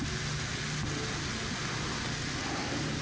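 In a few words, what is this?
frying pan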